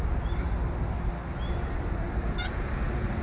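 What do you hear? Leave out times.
Outdoor background noise: a steady low rumble with a few faint, short bird chirps scattered through it.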